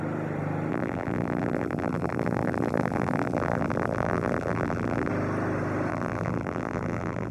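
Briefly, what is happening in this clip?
Walk-behind lawn mower's small engine running steadily under mowing load.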